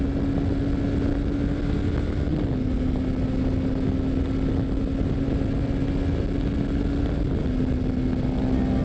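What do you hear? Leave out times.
Benelli TRK 502's 500cc parallel-twin engine accelerating hard through the gears on a top-speed run: the engine note climbs in each gear and drops at five upshifts, the gears lasting longer as speed builds. Steady wind rush runs under the engine.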